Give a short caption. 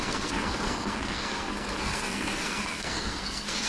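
Wind buffeting the microphone with a steady low rumble, as when moving fast outdoors, a faint steady hum running under it.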